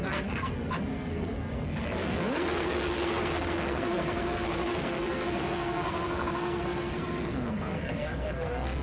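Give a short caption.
Vehicle traffic and people's voices.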